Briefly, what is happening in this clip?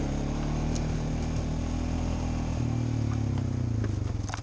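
ATV engine running under way, its note rising and falling as the throttle is worked, with scattered clicks and knocks from the trail under the wheels.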